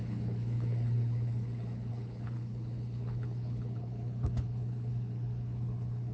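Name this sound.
vehicle engine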